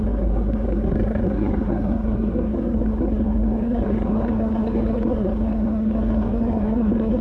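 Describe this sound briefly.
Helicopter coming in to land: a steady engine hum over a low rotor rumble, growing gradually louder.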